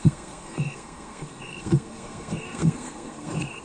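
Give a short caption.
Honey bees buzzing around an opened hive, individual bees flying close past with short rising-and-falling buzzes.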